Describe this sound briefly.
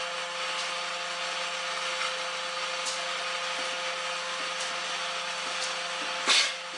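Small electric motor of an H0 model locomotive running with a steady whine.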